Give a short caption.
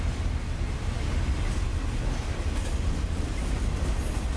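A mixed freight train's cars rolling past at speed: steel wheels on the rails in a loud, steady rumble.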